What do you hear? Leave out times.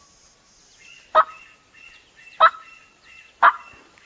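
Hen turkey calling.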